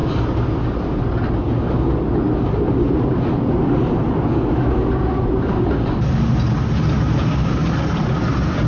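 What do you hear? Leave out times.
Running noise of a narrow-gauge trolley train heard from on board an open-sided passenger car: a steady rumble with the rattle of wheels on rails.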